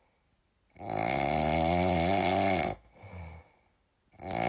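Small dog snoring in its sleep: two long, drawn-out snores about two seconds each, the first about a second in and the second starting near the end, with a faint short one between them.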